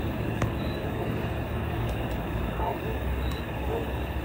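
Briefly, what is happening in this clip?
A 12-volt in-line bilge blower running steadily with a low hum as it drives mist from a pond fogger through a drain-pipe tube.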